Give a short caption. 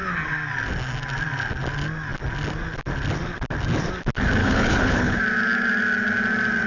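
Quadcopter's four Turnigy Aerodrive SK3 brushless outrunner motors and propellers whining, heard from a camera mounted on the craft.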